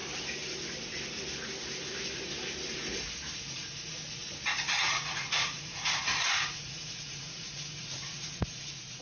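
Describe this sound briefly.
A rooster crowing among rural background sounds.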